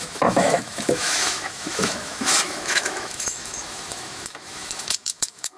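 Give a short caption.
Small steel hardware clinking and rattling: washers, a lock washer and nuts handled and threaded by hand onto a running-board bracket's studs.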